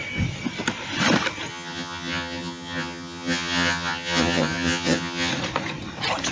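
Hands rummaging in a small cardboard box of fishing tackle: rustling, with scattered small clicks and knocks of the items inside. The sharpest clicks come about a second in and near the end.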